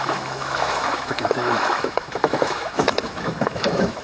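Water sloshing and splashing around a kayak, with a scatter of sharp knocks and clatter against the hull. A low steady hum, the kayak's electric Minn Kota motor, stops a little under two seconds in.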